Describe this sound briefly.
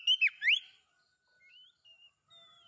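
Oriental magpie-robin singing.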